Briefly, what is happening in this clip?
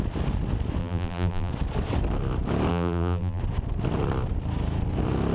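Motorcycle engine running while riding along a road, with wind noise on the microphone.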